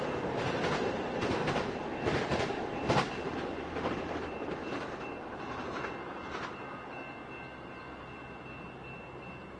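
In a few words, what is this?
passenger train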